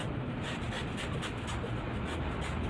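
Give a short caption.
Cotton cloth rustling and rubbing as a narrow fabric tube is bunched and pushed along a thin metal bicycle spoke to turn it inside out, with many small irregular scratchy clicks.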